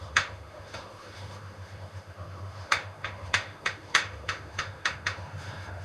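Kitchen knife sawing the crust off a slice of white bread: faint, short, crisp scratches, one near the start, then a quick run of about nine strokes, three or four a second, from about two and a half seconds in.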